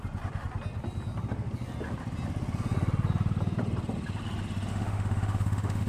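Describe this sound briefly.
Motorcycle engines running at low speed as bikes roll slowly across a wooden plank bridge. The sound swells as they come close and pass.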